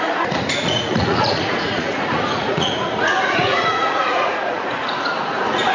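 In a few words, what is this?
basketball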